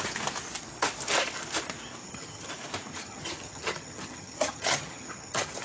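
Dry banana leaves and pseudostem sheaths crackling and snapping over light rustling. There are two clusters of sharp cracks, one about a second in and another near the end.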